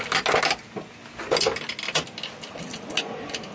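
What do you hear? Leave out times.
Handling noises at a benchtop drill press with the motor off: irregular clicks, knocks and light metallic jangles as the yo-yo is taken off its screw-and-wood-block mount.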